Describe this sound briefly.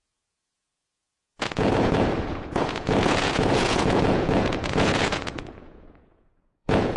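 Aerial fireworks going off in a rapid string of bangs and crackles.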